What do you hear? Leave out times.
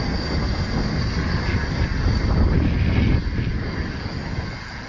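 Wind rumbling on the microphone of a camera riding on a moving bicycle, with tyres rolling on tarmac.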